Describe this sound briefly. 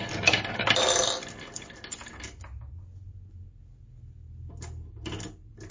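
Glass marbles rolling down HABA wooden slope tracks with wavy grooves, rumbling on the wood and clicking against the curves and each other.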